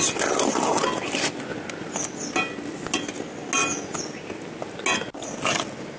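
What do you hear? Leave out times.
Metal spatula scraping and knocking against a metal kadai as fried egg-potato balls are turned in the gravy, in several short bouts with pauses between.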